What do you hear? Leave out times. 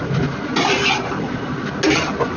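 Metal spatula scooping out of a steel pot and tipping into a stainless steel bowl.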